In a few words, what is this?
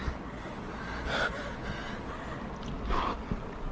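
breathing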